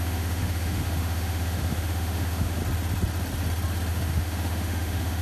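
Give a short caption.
35-horsepower Swamp Runner longtail mud motor running steadily, pushing a loaded boat along at cruising speed.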